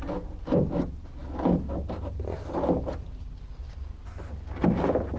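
Plastic upholstery hook tool pushing headliner cloth into the Beetle's roof edge: a series of short scrapes and rubs, roughly one a second, over a low steady hum.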